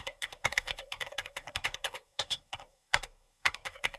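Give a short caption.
Keystrokes on a computer keyboard, typed in quick irregular runs of clicks with short pauses between them.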